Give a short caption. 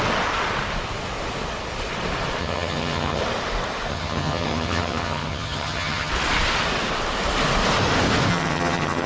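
Small sea waves breaking and washing up a pebble beach.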